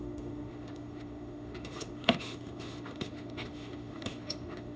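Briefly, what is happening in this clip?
A person chewing a mouthful of sandwich close to the microphone, with several short wet mouth clicks.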